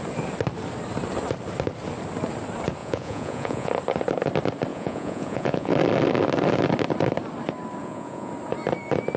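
Aerial fireworks shells bursting with sharp, separate bangs, joined from about three and a half seconds in by a dense crackling of sparkling stars that is loudest a little past the middle and again at the end.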